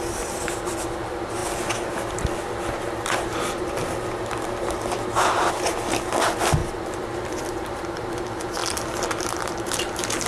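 Plastic zip bags of small parts crinkling as they are handled and lifted out of a cardboard box, with a few light clicks and taps, over a faint steady hum.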